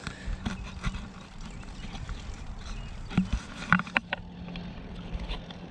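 Bicycle rolling along a concrete street, with a steady low hum from the tyres and frame. Scattered sharp clicks and knocks come from the bike and its handlebar-mounted camera, loudest in a cluster about halfway through as the camera is swung round to face forward.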